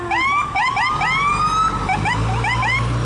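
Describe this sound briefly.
Several fire truck sirens sounding together over the low rumble of truck engines.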